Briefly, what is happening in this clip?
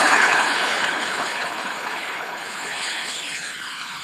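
Twin electric ducted fans of an Arrows RC MiG-29 model jet at full power on its takeoff roll.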